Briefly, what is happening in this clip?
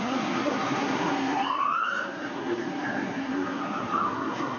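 Pierce fire truck siren wailing on a call.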